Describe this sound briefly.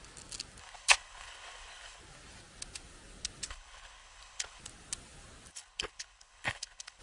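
Knife cutting a sweet potato on a wooden board: scattered light clicks and taps of the blade.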